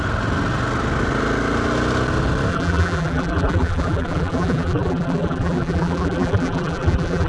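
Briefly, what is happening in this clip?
Aprilia Pegaso 650's single-cylinder engine running through its stock exhaust on the road, under heavy wind rush on the helmet microphone.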